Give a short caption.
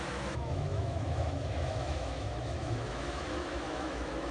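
A pack of dirt late model race cars running at speed around a dirt oval, their V8 engines revving and wavering in pitch as they pass.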